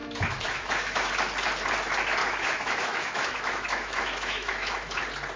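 The last chord on a grand piano rings and dies away, then an audience breaks into applause about half a second in, the clapping slowly fading near the end.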